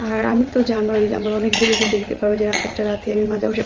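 Stainless steel pots, plates and bowls clinking and scraping against each other as they are scrubbed by hand, with sharp clanks about two seconds in and again a little later. A voice-like pitched sound runs underneath.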